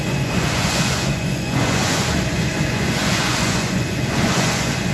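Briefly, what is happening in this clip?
Revolving carpet ski slope running: a steady motor-and-belt hum.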